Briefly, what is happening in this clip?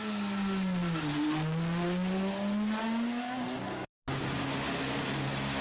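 Honda HSV-010 GT500 race car's 3.4-litre naturally aspirated V8 running.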